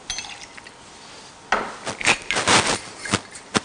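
Bartending clatter: a string of sharp clinks and knocks as metal cocktail shaker tins and bar tools are handled on the bar counter, starting a little under two seconds in.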